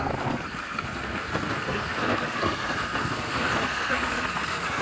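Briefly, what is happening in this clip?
Rain and wind noise from a moving vehicle in a downpour.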